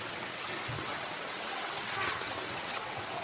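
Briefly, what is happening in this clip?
Steady outdoor background hiss, with faint distant voices of visitors, children among them.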